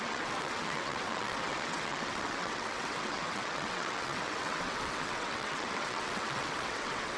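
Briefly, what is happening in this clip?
Shallow river running fast over a rocky riffle, a steady rushing hiss, with a few brief low thumps.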